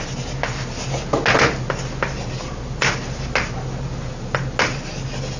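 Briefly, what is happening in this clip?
Chalk writing on a blackboard.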